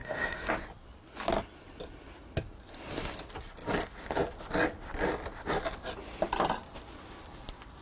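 Knife sawing through a French bread stick on a wooden chopping board, in short strokes about two a second, after a sharp knock on the board about half a second in.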